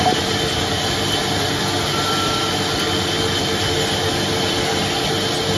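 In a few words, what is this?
band saw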